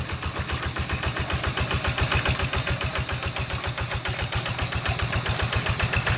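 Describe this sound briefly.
Single-cylinder diesel engine of a Quick G1000 two-wheel hand tractor running steadily with a rapid chugging beat as the tractor drives its cage wheels through a flooded rice paddy.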